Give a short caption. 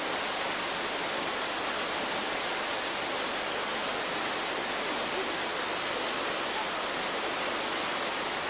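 Steady, even rushing hiss with no change in level and no other sound in it.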